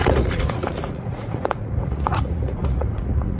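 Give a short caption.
Reading cards being handled and shuffled: scattered soft rustles and clicks.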